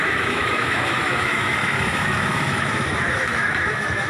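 A vehicle engine running steadily at idle, with a few faint clicks near the end.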